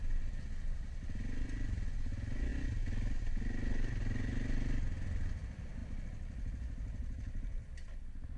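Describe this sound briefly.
AJP PR7 single-cylinder motorcycle engine running as the bike rides along.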